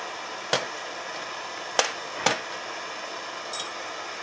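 Three sharp metal-on-metal knocks on a small cast-iron hobby anvil as a nail is worked with tongs: one about a second in, then two close together about two seconds in, followed by a faint light clink.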